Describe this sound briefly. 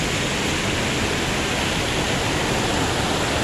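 River water rushing over rocks in shallow rapids.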